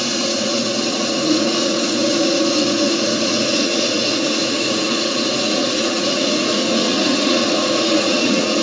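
Several race snowmobiles' two-stroke engines running together at the start line: a steady, high-pitched mechanical drone under a heavy hiss.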